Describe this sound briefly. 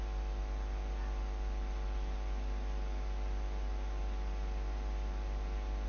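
Steady low electrical mains hum with a ladder of even overtones, unchanging throughout: hum picked up by the microphone and recording chain.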